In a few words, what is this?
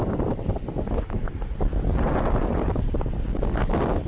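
wind noise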